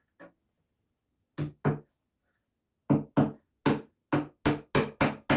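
Claw hammer driving small nails to tack a thin steel runner onto a wooden beehive box. A couple of light taps, then two blows, then a quick run of about a dozen blows, three to four a second.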